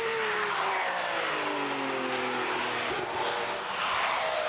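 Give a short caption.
Several racing-car engines running hard past the track, their notes overlapping and gliding up and down as the cars pass, shift gear and brake.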